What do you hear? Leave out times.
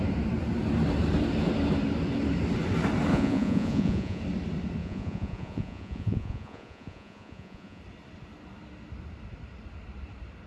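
Two coupled EN57AL electric multiple units pulling away.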